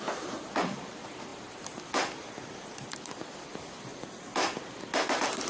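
A few light clicks and knocks at irregular intervals over a quiet room, the sharpest a little before four and a half seconds in, then a quick run of clicks near the end.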